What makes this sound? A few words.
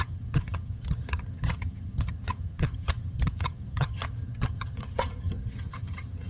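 tin tapping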